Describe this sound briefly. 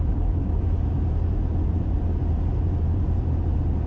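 Single-engine light airplane's piston engine and propeller droning steadily, heard from inside the cockpit during the approach to land.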